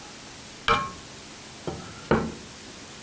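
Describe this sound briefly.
Scattered clicks and knocks of the aluminium FMHD vacuum area gripper being handled on a wooden workbench as its quick-change profile is fitted back on and tightened.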